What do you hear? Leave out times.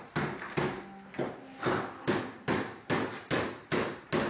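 Hammering on a building site.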